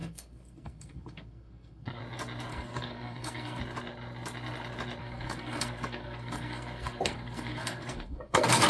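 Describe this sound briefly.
Electric sewing machine topstitching a vinyl bag.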